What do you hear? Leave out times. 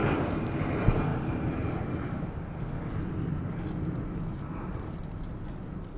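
An airplane passing over.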